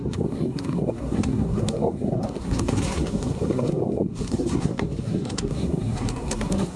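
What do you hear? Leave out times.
Mountain bike being ridden fast over dirt jumps and down a dirt trail: a steady low rushing noise from the riding, with the bike rattling and knocking over bumps.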